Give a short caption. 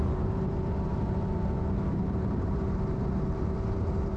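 Light bushplane's engine and propeller running steadily at flight power.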